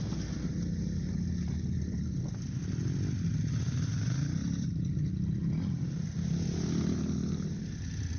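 Big-bore adventure motorcycle engine running under way on a dirt track, its pitch rising and falling a little with the throttle, with steady wind rush over it.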